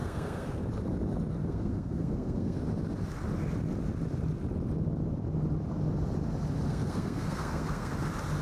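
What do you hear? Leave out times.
Wind buffeting the microphone over the wash of waves at the shore, a steady low rumbling noise.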